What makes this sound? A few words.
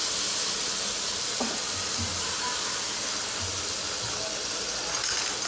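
sizzling food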